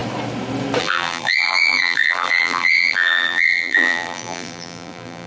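Puppy yelping in pain in a quick string of high-pitched yelps lasting about three seconds, starting about a second in. The puppy has bumped its leg, probably in a slip, and the trainer takes the yelping for an overreaction to a minor hurt.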